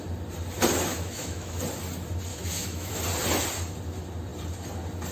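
Cardboard packaging being pulled apart and shifted, rustling and scraping about a second in and again around three and a half seconds, over the steady low hum of the ship's machinery.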